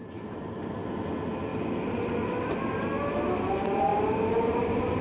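Inside a metro train car: a steady running rumble with an electric motor whine that rises slowly in pitch as the train gathers speed. It fades in over the first second.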